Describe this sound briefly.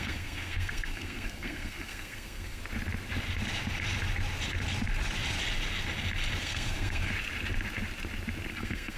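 Mountain bike riding down a loose-stone dirt trail: tyres crunching over gravel, with the bike knocking and rattling over bumps and wind rumbling on the camera microphone.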